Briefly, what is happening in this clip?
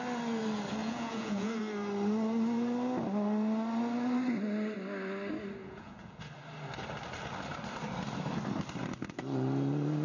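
Rally car engines revving hard at speed, the pitch climbing and dropping again and again through gear changes and lifts off the throttle.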